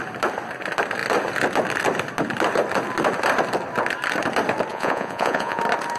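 Firecrackers packed inside a burning effigy going off in a dense, irregular string of sharp cracks and bangs. A thin steady whistle sounds over the last couple of seconds.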